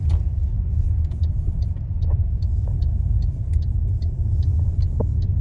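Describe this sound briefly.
Road noise heard inside a moving car's cabin.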